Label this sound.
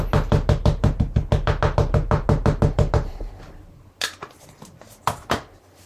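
ink pad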